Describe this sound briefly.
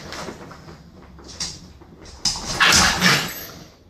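British bulldog puppy growling and yapping in short bursts at an older dog during play-fighting.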